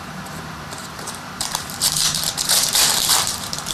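Hands handling a stack of hockey trading cards: a faint crinkling rustle from about one and a half seconds in, lasting about two seconds.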